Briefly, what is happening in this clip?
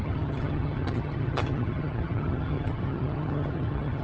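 Steady low outdoor background rumble with a few sharp clicks.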